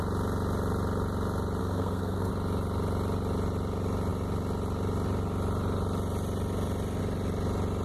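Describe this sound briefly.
An engine idling steadily, a constant hum that does not change.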